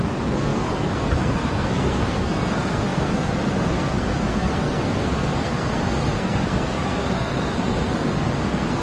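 Rushing water in a cave, a steady, even rush with no breaks.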